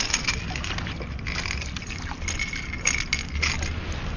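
Water splashing and trickling, with scattered small clicks and knocks.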